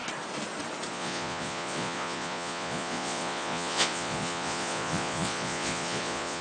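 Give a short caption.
Steady rain falling, an even hiss.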